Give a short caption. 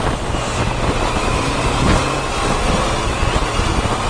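Inline-four sport motorcycle engine running at steady moderate revs, heard under heavy wind rush on an on-board camera while riding.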